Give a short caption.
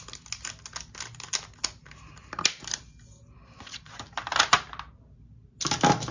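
Thin plastic zip bags of diamond-painting drills crinkling as they are handled and snipped open with scissors, with small clicks and rattles as the little round drills are tipped into clear plastic storage containers. Irregular, with several louder bursts of rustling.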